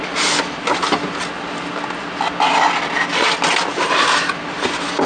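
Small cardboard box being handled and opened: card rubbing and scraping in short, irregular bursts, with a sharp click shortly before the end.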